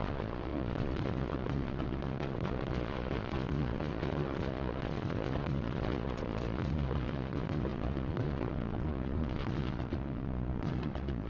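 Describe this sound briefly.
Fireworks display going off: a dense, continuous crackle of many small bangs and pops, with louder reports scattered among them.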